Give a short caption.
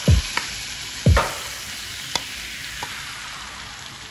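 Marinated paneer cubes and vegetables sizzling as they hit hot oil in a metal kadai.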